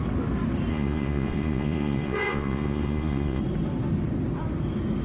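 Steady engine and road rumble of a moving vehicle, with one short horn beep a little over two seconds in.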